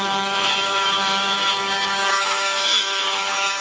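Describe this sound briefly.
Oscillating multi-tool running steadily as its blade cuts about 3 mm deep around the plastic housing of a Volvo alarm siren, a continuous high buzz that dips and swells slightly as the blade bites into the case.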